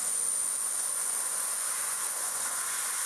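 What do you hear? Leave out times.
500 W fiber laser cutting machine cutting 2 mm galvanized steel sheet: a loud, steady hiss of the assist gas jetting from the cutting nozzle as the beam cuts.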